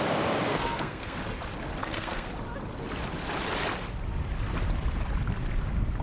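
Small waves lapping and washing around bare feet in shallow water at the shoreline. A low wind rumble comes in over the second half.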